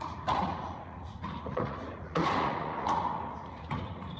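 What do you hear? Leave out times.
Racquetball rally: a series of sharp cracks of racquet strikes and the ball hitting the court walls, each ringing briefly in the hard-walled court.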